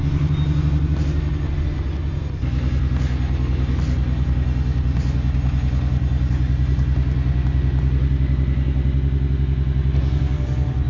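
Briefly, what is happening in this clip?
Jeep Wrangler engine running at steady low revs.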